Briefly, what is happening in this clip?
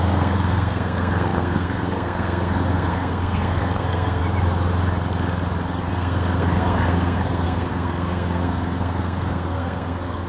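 A motor engine running with a steady low hum.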